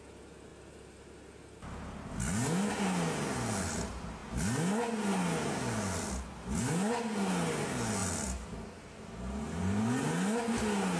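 Porsche Cayman 987.2 PDK flat-six engine with an Armytrix valved exhaust, valves closed, revved four times while stationary. Each rev climbs quickly in pitch and falls back to idle; the last one climbs more slowly.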